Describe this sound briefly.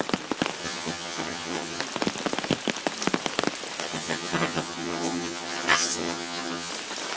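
Heavy rain falling steadily, with a dense patter of individual drops striking close by.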